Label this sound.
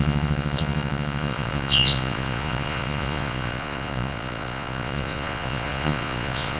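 vehicle engine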